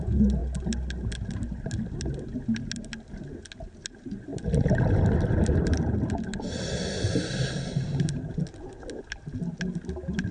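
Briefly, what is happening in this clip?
Scuba diver breathing through a regulator underwater: two short hissing inhales and long, low bubbling exhales.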